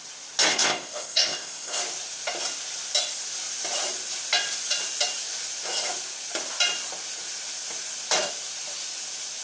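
A ladle stirring and scraping in an aluminium pot of browned onions and ginger-garlic paste frying on a gas burner, clinking against the pot's metal about a dozen times, irregularly. The stirring stops near the end, leaving a steady sizzle.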